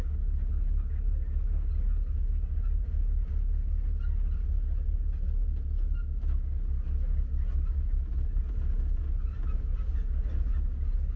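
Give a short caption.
Safari vehicle driving along a dirt forest track: a loud, steady low rumble of engine and road noise.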